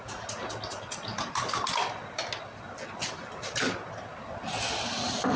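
Scattered light clicks and taps of small objects being handled, then a wooden cabinet's glass-paned door being unlatched and pulled open, with a couple of louder knocks near the end.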